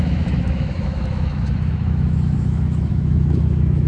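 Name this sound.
vehicle engine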